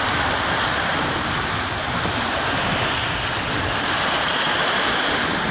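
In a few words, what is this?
sea waves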